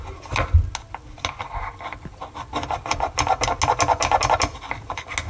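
Metal Allen key scraping and clicking against the plastic pressure-switch molding in a dishwasher sump as it is twisted back and forth. It is clearing out debris, grease and dirt that block the pressure switch. The sound is a run of irregular clicks and scrapes.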